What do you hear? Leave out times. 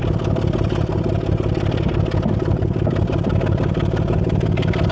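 Class 25 diesel locomotive's Sulzer six-cylinder engine working under load as it hauls the train away, a loud steady engine note with the wheel and rail noise growing.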